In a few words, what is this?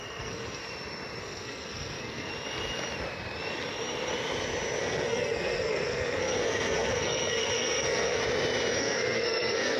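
RC jet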